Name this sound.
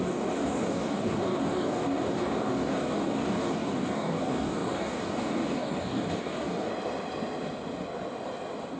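train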